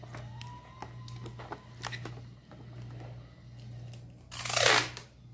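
Adhesive tape pulled off the roll and torn, one loud rasp about five seconds in, among light rustles and clicks of paper being handled, over a steady low hum.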